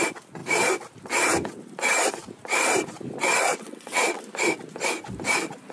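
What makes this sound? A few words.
hide scraping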